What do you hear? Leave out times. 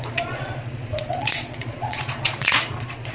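Sharp clicks and scrapes of a thin metal pry tool working against a smartphone's frame and glued battery as the battery is levered out. The clicks come irregularly.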